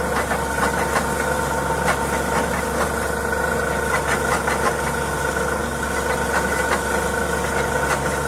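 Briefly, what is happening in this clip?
Truck-mounted borewell drilling rig running steadily, its engine droning with a few constant tones, while air and water blow out of the borehole.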